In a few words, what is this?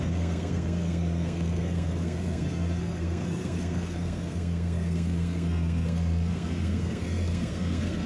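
combine harvester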